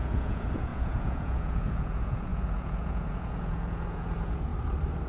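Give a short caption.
Diesel engines of large New Holland tractors running as they drive past in procession, a loud, steady low rumble that rises and falls slightly as each tractor passes.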